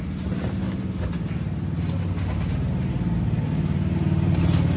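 A motor vehicle's engine running at low speed: a low, steady hum that slowly grows louder.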